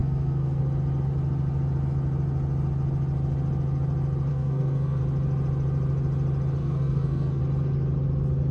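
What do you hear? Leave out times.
Robinson R44 Clipper II helicopter in flight, heard from inside the cabin: the steady drone of its piston engine and rotors with a strong low hum.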